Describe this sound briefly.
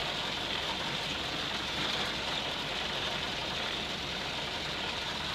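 1980 UAZ off-roader's engine running steadily, heard from inside the cab as an even drone with a hiss.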